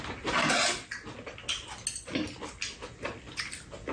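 Metal chopsticks and spoons clicking and scraping against bowls and a metal pot while people eat: a run of small clicks, with a louder spell of noise about half a second in.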